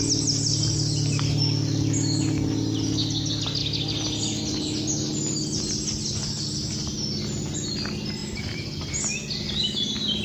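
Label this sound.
birds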